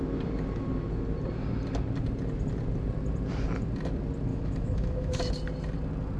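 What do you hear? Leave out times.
Wind buffeting a helmet-mounted action camera's microphone over the rolling noise of a bicycle on the trail.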